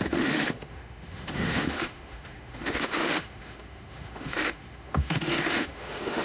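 Snow shovel scraping along the driveway and scooping snow, about six rough strokes, roughly one a second.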